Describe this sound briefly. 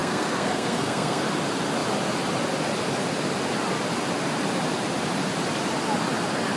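Iguazú Falls: a large waterfall's plunging water making a loud, steady rush without letup.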